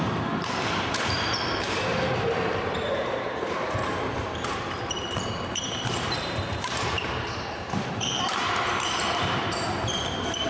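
A badminton rally in a sports hall: sharp strikes of rackets on the shuttlecock and footsteps, with sports shoes squeaking briefly on the wooden court, over a background of voices in the hall.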